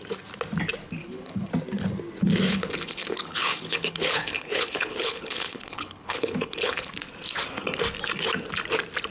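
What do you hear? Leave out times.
Close-miked chewing, biting and mouth sounds of a person eating Swedish meatloaf and boiled potatoes, in irregular bursts. Knife and fork click and scrape against a ceramic plate between bites.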